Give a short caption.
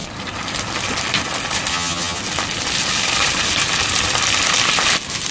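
Rice paper rolls sizzling in plenty of hot cooking oil in a nonstick frying pan, with a few light clicks from the tongs.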